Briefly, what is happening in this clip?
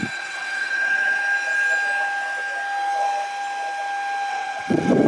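DSPIAE handheld cordless vacuum's motor running with a steady high whine.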